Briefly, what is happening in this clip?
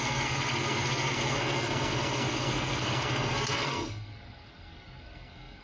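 Work Sharp Ken Onion Edition sharpener's electric motor driving a leather stropping belt.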